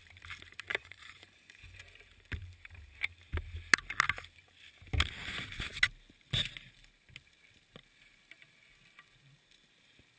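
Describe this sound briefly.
Underwater audio from a diving camera housing.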